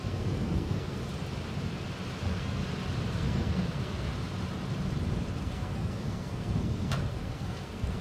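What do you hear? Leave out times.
Steady rain falling during a thunderstorm, with thunder rumbling low and continuously beneath the hiss of the rain.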